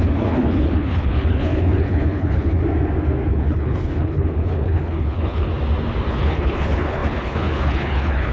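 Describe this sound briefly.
Road traffic passing close by on a busy multi-lane road.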